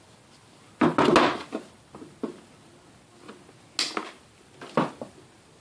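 Handling knocks and clicks on a workbench, then side cutters snipping through a laptop power supply's DC cable with a sharp click about four seconds in, followed by another click a second later.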